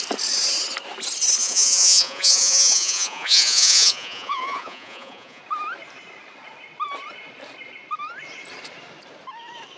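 Baby long-tailed macaque crying: four loud, harsh screeches in the first four seconds, then short rising whimpers about once a second.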